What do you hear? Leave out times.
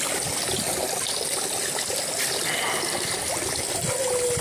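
Water trickling and running steadily in a small irrigation ditch.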